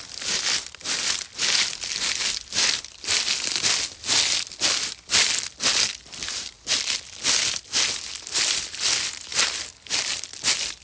Soundscapes > Nature
Mill St crashing beans shells 11/04/2024
processing dry beans
beans, processing